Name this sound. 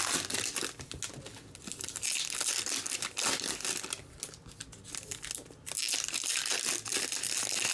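card pack wrapper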